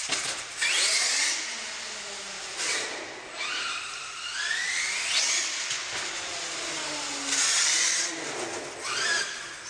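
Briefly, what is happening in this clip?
HPI Savage SS radio-controlled monster truck's nitro engine revving up and down over and over in rising and falling whines as it is driven.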